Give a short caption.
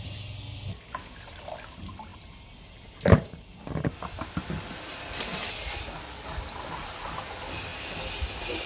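Water splashing and being poured into plastic basins as cut pomfret pieces are rinsed.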